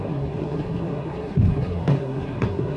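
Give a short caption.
Cooking oil pouring in a thin stream into a steel saucepan, over a steady low hum.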